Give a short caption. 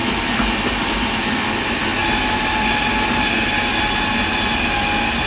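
Electric food processor running steadily with a constant motor whine, blending minced meat with bulgur and onion into a smooth, dough-like paste.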